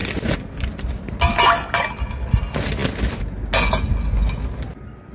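Dishes and utensils clinking and clattering in several short bursts, the loudest about one and a half seconds in.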